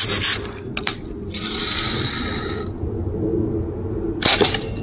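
Red Ryder lever-action BB gun being worked: clacks of the cocking lever at the start and a longer rasp from the mechanism, then one sharp shot about four and a half seconds in.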